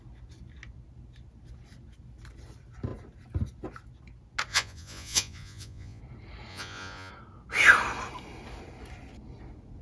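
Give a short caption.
Plastic and metal parts of a Canon EOS M camera body being handled and pressed together by hand: scattered small clicks and taps.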